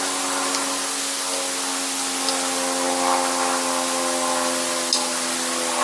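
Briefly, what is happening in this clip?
Wood campfire crackling with a few scattered sharp pops, over a steady low hum.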